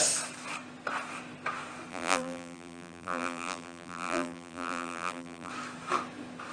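Paddle hairbrush drawn through long hair in repeated rubbing strokes, roughly one a second.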